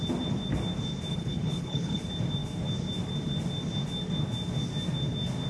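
Steady low background rumble with a constant high-pitched whine running through it.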